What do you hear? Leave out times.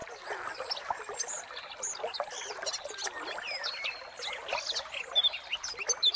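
Birds chirping and calling over a steady hiss of trickling water.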